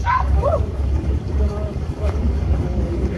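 A dog barking twice in quick succession, then giving a short yelp about half a second in, over a steady low rumble.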